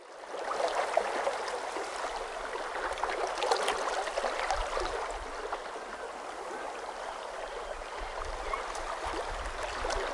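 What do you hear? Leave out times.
Water lapping and washing softly against rocks at a shoreline, a steady gentle wash with a low rumble underneath.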